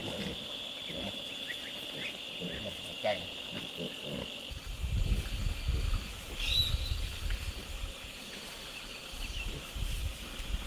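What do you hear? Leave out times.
Steady, high-pitched drone of insects shrilling.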